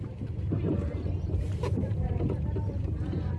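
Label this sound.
rowing boat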